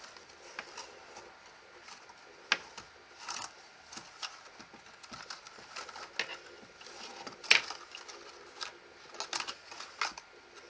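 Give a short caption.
Stiff card being handled and pressed together by hand: irregular crinkles, taps and clicks of paper card.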